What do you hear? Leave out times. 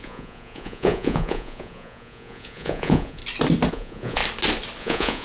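Plastic shrink wrap being cut and pulled off a trading-card box, with crinkling, and scattered taps and knocks as the cardboard box is handled and its lid lifted off.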